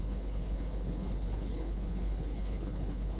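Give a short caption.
Steady rumble of a passenger train carriage running, heard from inside the carriage as the train pulls out of a station, with a few sharp clicks along the way.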